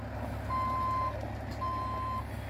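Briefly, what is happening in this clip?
Peterbilt tri-axle dump truck backing up.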